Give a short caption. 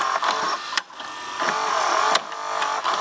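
Tape transport of a Sharp VC-M530 VHS video recorder winding the cassette tape, as in a rewind: motor and reels whirring with a few sharp mechanism clicks.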